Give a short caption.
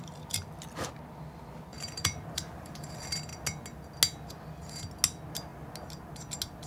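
Small blade carving and scraping a piece of plaster.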